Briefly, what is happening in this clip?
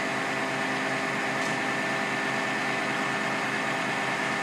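Hydraulic platform fire appliance running to power its aerial boom: a steady mechanical drone from the engine and hydraulic pump, with a constant high whine over it.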